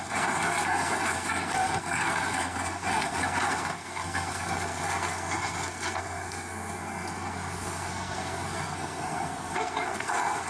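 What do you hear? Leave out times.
Tracked hydraulic excavator running under load, its diesel engine humming steadily while the bucket crunches and breaks wooden framing and debris with repeated cracks and crashes.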